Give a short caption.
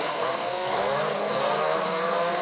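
Two-stroke chainsaws carving wood, the engines revving up and down with each cut, at times more than one saw running at once.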